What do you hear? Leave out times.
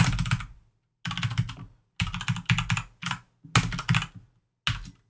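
Typing on a computer keyboard in rapid runs of keystrokes, broken by short pauses.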